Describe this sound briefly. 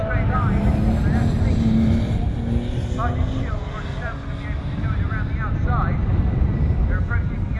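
Touring race cars running at speed through a bend on a wet track: a steady blend of engine noise and tyre spray. A voice talks over it in the background.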